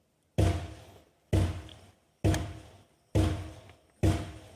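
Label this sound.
drum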